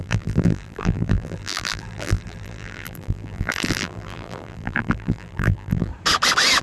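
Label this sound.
cordless drill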